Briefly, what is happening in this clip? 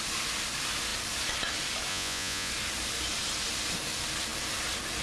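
Green beans sizzling steadily in a pan of hot olive oil and butter with garlic and toasted almonds.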